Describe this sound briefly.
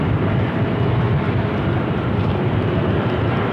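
Aircraft engines running: a steady rushing noise.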